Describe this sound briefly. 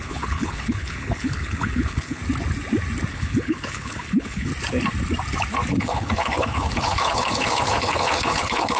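Plastic-bottle windmill, a homemade rat and bird scarer, spinning on a bent metal rod and rattling with rapid, uneven clicks and knocks.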